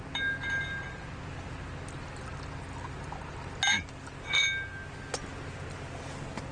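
Wine being poured into a stemmed glass, the glass ringing briefly, then two glass clinks a little under a second apart, each one ringing on, over a steady low hum.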